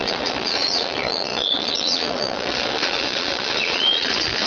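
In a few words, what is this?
bird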